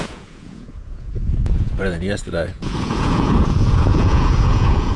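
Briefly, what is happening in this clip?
Wind buffeting the microphone, a low rumble that runs throughout.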